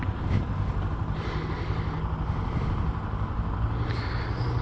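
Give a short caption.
Motorcycle engine running at low speed in city traffic, heard from the rider's seat, with a steady low rumble.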